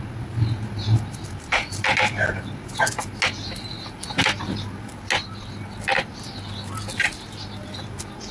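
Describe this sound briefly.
A butter knife cutting and scoring a soft chicken and potato mixture on a parchment-lined metal tray, giving about a dozen sharp, irregular clicks and taps as the blade meets the tray. A faint steady low hum runs underneath.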